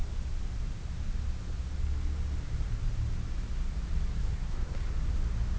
Roman Catholic church, Farna 9 street, Srem - bench wriggle
(binaural rec, please use headphones) recorded in an empty church. at the beginning just the ambience of the church, some noises from the street coming through the door. around one minute mark I started to move about on the wooden bench, pressing on it with my feet and arms. you can hear the crackle of the wood reverberated in the church. and rustle of my jacket. and my breathing. gain was set very high. (Roland R-07 + Luhd PM-01 bins)